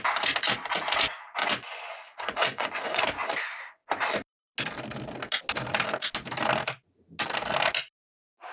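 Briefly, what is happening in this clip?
Small neodymium magnetic balls clicking and rattling as they snap together while strips are laid against a sheet of balls and pressed flat. The clicks come in quick dense runs, broken by several brief silences.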